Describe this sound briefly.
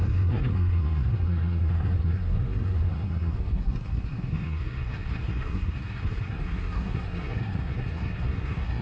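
Suzuki V-Strom motorcycle engine running with a low rumble of wind and road noise, slowly getting quieter as the bike slows.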